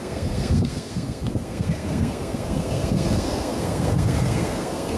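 Wind buffeting the microphone outdoors: an uneven low rumble that surges and drops every second or so.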